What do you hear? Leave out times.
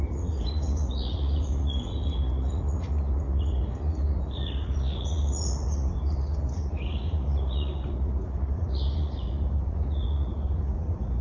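Many small birds chirping and calling throughout, over a steady low rumble of outdoor ambience.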